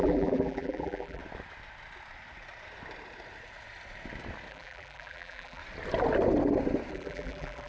Venice, Italy - Canal hidrophone recording
underwater vibrations of boat traffic and people walking